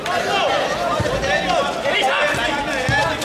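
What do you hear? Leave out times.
Pitch-side sound of a seven-a-side football match: men on the pitch shouting and calling out to one another, with a few dull thumps of the ball being kicked.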